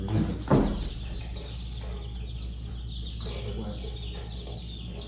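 Baby chicks peeping faintly and continuously, many short high downward chirps, with one soft knock about a second in.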